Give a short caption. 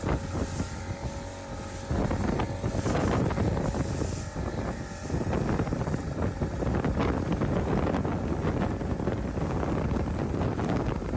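A towing tug's diesel engines running steadily under way, with a constant low hum.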